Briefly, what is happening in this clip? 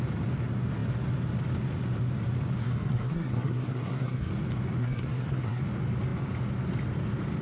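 Car cruising at highway speed, heard from inside the cabin: a steady low drone of road and engine noise with an even hiss over it and no change in pitch.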